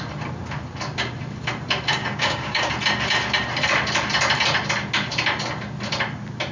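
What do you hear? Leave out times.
Rapid, light clicking and ticking as a screw is turned into a server rack's front mounting rail to fasten a 1U horizontal finger-duct cable manager.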